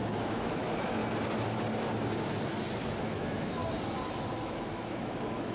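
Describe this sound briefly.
Keihin-Tohoku Line E233-series electric commuter train rolling past on curved track, a steady running rumble with wheel noise.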